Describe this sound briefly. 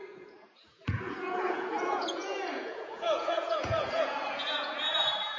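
A basketball bouncing on a hardwood gym floor.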